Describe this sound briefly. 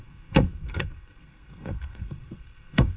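Hand pop-rivet tool being squeezed to set rivets through a switch panel plate.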